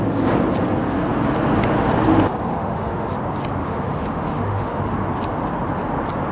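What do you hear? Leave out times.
Knife scraping the watery seeds out of cucumber halves on a wooden cutting board.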